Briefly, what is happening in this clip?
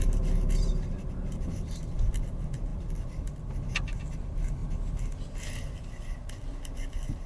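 Car cabin noise while driving slowly.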